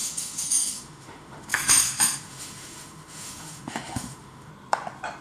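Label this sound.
cutlery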